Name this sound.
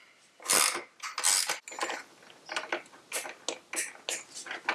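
wrench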